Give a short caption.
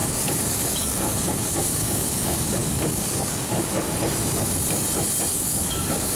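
Orenstein & Koppel fireless steam locomotive on 700 mm narrow-gauge track, hissing steam steadily over a low running rumble as it moves.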